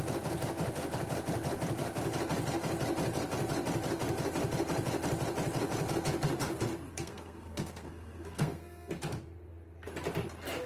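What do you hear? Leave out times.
CNY E900 computerised embroidery machine stitching a test design, its needle running in a fast, even rhythm.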